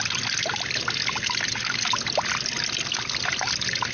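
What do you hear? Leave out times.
Small garden waterfall: water pouring from a tipped clay pot and trickling over rocks into a pool, a steady splashing dotted with many small drips.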